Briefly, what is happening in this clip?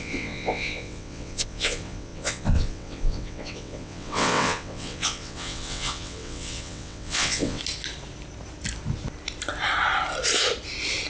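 Person eating black forest cake: bites and soft, wet chewing with irregular mouth smacks and clicks.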